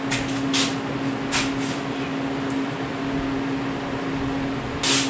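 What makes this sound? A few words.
arc welder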